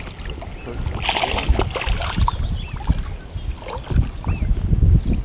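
Lake water lapping and sloshing close to the microphone as a hooked small bass is reeled in and splashes at the surface, with the loudest splash a little over a second in. A few short high chirps sound now and then.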